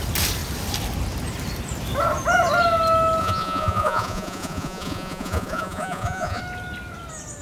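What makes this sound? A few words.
rooster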